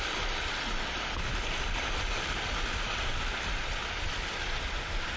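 Sea surf washing over and breaking around shoreline rocks, a steady rushing noise.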